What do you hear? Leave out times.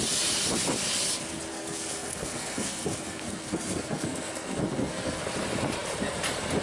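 Heavy diesel machinery running.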